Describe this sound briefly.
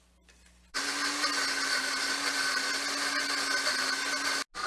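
Suvio countertop blender puréeing cooked asparagus in its liquid. A few light knocks come as the jar is seated on the base.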